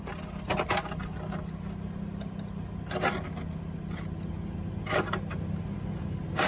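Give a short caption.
Nissan Altima engine idling through a crude taped-together aftermarket exhaust pipe, a steady low drone.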